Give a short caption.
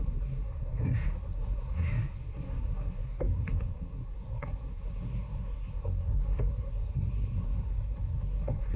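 Small outboard-powered fishing boat at sea: a steady low rumble with scattered knocks and clicks from the deck.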